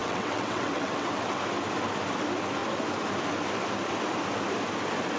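WL 24 eddy-current vegetable washing machine running: a steady rush of churning, splashing water in its stainless-steel tank as lettuce is tumbled through it.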